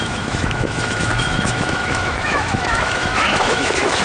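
Running footsteps on grass, a scatter of short thuds as two people chase and scuffle, with a voice calling out near the end.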